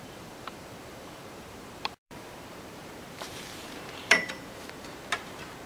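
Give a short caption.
Irregular sharp clicks and short rustles of something being handled, over a steady hiss.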